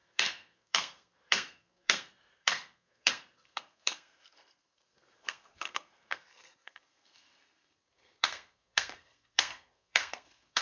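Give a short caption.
Hand hammer blows on red-hot 3/16-inch sheet steel lying on an anvil, struck as the steel is folded along its long bend.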